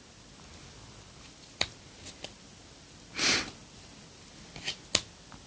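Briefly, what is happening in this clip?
Lenormand cards being handled and flipped against near silence.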